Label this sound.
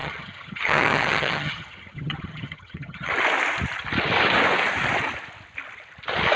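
fish splashing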